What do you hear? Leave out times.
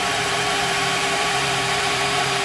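CNC mill spindle turning a 1 mm end mill to engrave text into 4140 alloy steel under a coolant spray, at a deliberately slow feed so as not to break the tiny tool. It gives a steady whine over a hiss.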